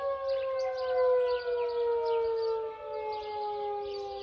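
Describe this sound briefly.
Federal Signal 2001 outdoor warning sirens winding down.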